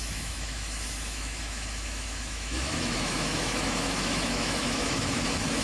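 Diesel engine of a Komatsu PC200-8 hydraulic excavator running steadily, then picking up revs and load about two seconds in.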